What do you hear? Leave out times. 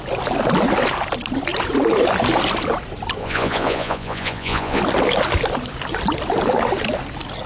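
Kayak paddle strokes.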